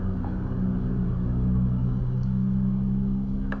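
A steady low hum of several fixed pitches holding through a pause in speech, shifting slightly about halfway through, with a short click near the end.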